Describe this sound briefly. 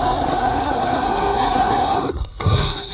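EGO CS1800 cordless electric chainsaw spinning up and cutting steadily through a large log: a high, even motor whine over the rasp of the chain in the wood.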